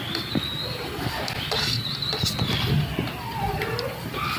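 Chopped fresh herbs being scraped off a plate with the fingers into a bowl of mashed meat and lentils: soft taps and rustles, with a few light ticks of the plate.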